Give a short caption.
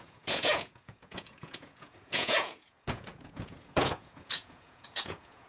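A hand ratchet and socket backing out the 3/8 bolts on the rear of a 42RH/A500 automatic transmission case. Short bursts of ratcheting and sharp metal clicks and clinks as the tool and the loosened bolts are handled.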